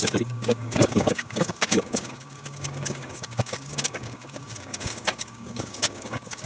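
Irregular plastic clicks, knocks and rattles of a quadcopter's long landing legs being handled and fitted onto the frame, over a faint steady low hum.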